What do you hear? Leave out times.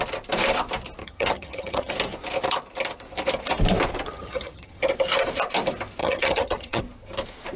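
Hammer striking metal on the seized liftgate latch.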